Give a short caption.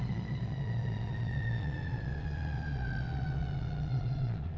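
V8 Late Model race car engine running, heard from inside the car, with a high whine that falls slowly in pitch.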